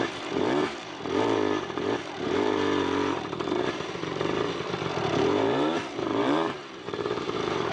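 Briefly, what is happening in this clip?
Motorcycle engine under load, revving up and dropping back again and again as the laden bike crawls through mud, with some clatter from the machine.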